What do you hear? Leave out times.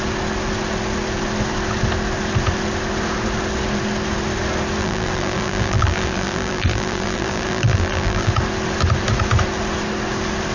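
Keys of a computer keyboard struck in short irregular runs of a few keystrokes at a time, over a steady low electrical hum.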